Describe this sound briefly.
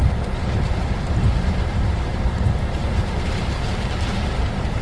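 Heavy rain pelting a car's roof and windshield, heard from inside the car, over the steady low rumble of a freight train of tank cars rolling past.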